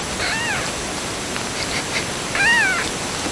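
A kitten meowing twice, two short high meows that rise and fall in pitch about two seconds apart, the second louder.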